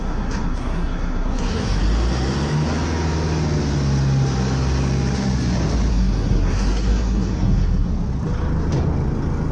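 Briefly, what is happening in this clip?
Tractor diesel engine running with its silencer removed, heard from inside the truck container as the tractor is driven up the steel loading deck.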